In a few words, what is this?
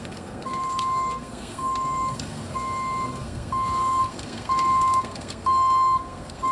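backup alarm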